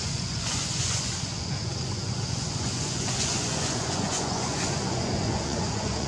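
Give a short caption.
Steady high-pitched insect drone with a fast pulse, typical of forest cicadas, over a low rumble.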